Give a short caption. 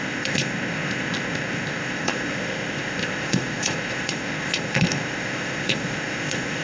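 Computer mouse clicking at an irregular pace, single clicks and quick pairs, over a steady hiss and faint hum.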